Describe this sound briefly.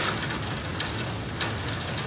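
Rain falling steadily, with scattered drops ticking irregularly over a soft hiss.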